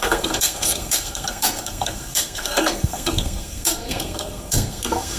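Steel ladle stirring in a stainless steel cooking pot, clinking and scraping against the metal in irregular strokes.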